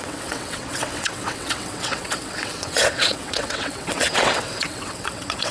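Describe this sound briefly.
Ripe jackfruit being pulled apart and eaten by hand: sticky pulp and fibrous strands tearing.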